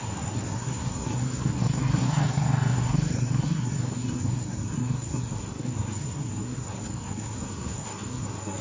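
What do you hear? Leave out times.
Outdoor background noise.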